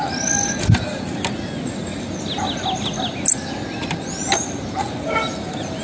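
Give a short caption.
Female bananaquit calling: scattered high, thin chips and short arcing notes.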